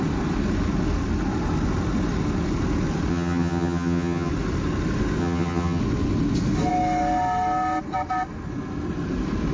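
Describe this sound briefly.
Ridable live-steam locomotive running along the track with a steady running noise.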